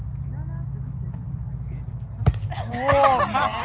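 A volleyball hit hard about two and a half seconds in, followed a moment later by a softer thud, then players shouting and exclaiming. A steady low rumble runs underneath.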